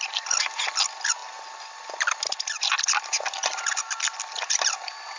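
Scattered small clicks and taps of battered fried fish and fries being handled and set down on ceramic plates, thickest a little past halfway. The sound is thin, with no bass.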